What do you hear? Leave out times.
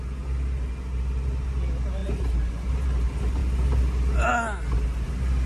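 Tata truck's diesel engine running steadily with a low drone, heard from inside the cab on a rough dirt road. Brief voices break in a couple of times.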